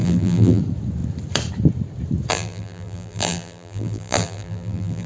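Bellota axe chopping a fallen pine branch on the ground, about six sharp blows roughly a second apart.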